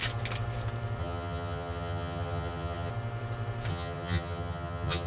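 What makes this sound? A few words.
hum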